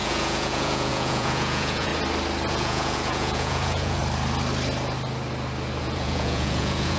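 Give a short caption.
High-pressure drain jetter's engine running steadily under a steady hiss while it jets hardened grease out of a 75 mm sink drain line.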